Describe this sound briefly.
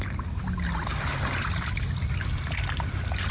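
Water trickling and dripping from a plastic bag scooped full of water, faint, with many small drips.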